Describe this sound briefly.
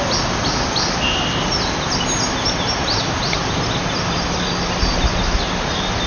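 Outdoor field ambience.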